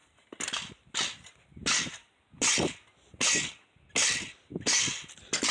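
Pogo stick bouncing on a concrete driveway: about eight landings at a steady rhythm, roughly one every three-quarters of a second, each a sharp hit.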